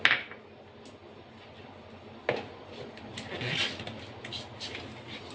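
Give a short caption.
Kitchenware being handled.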